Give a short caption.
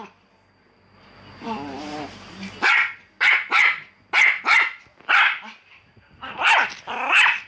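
Pomeranian barking in quick runs of short, high-pitched yaps, several in a row with brief pauses between runs: excited barking while it plays with a pillow.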